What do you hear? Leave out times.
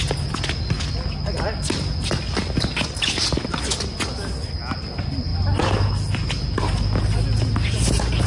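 Tennis balls being struck by rackets and bouncing on a hard court in doubles rallies.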